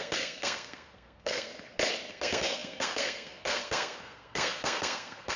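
A bundle of bidi bomb firecrackers going off one after another inside a small steel pressure cooker: more than a dozen sharp bangs at uneven intervals, each fading quickly.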